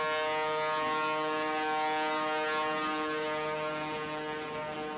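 ALCO RS-3 diesel locomotive's air horn sounding one long, steady blast of about five seconds as the locomotive passes at close range. The blast starts abruptly and dips briefly near the end.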